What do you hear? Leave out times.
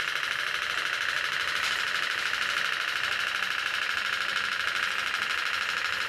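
Candle-fired pop-pop engine of a toy steam locomotive running.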